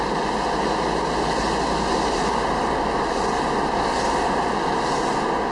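Steady road noise of a car driving on a wet road, heard from inside the cabin: tyre hiss on the wet surface over a low engine hum, with faint swishes recurring about once a second.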